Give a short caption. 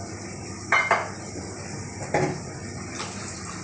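A long metal spatula knocking and scraping against a steel kadai while stirring a thin, watery curry: a handful of sharp, irregularly spaced clinks over a steady hiss.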